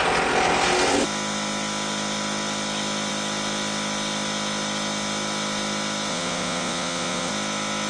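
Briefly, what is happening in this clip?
Cordless impact driver running in the screws that hold a curtain airbag to a pickup's roof rail.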